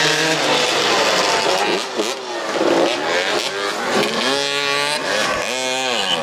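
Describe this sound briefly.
Several motoball motorcycles' engines running and revving together, their pitches constantly rising and falling as the riders accelerate and back off around the pitch.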